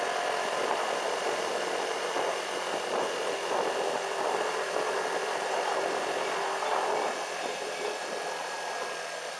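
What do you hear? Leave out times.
Motorcycle engine running under way, with rushing wind and road noise.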